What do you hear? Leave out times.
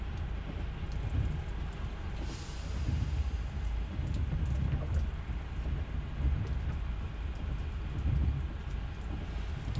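DAF truck's diesel engine running with a low, uneven rumble, heard from inside the cab.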